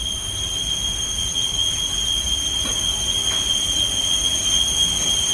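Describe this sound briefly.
Aircraft noise at the gate: a steady high-pitched turbine whine over a low rumble, from the parked jet and its ground equipment.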